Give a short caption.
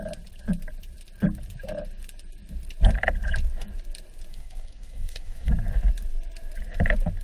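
Muffled underwater water noise heard through a camera mounted on a speargun: low rumbling and swishing of moving water with some bubbling, broken by irregular dull knocks from handling. A faint steady high tone runs underneath.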